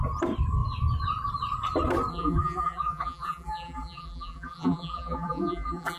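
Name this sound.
dove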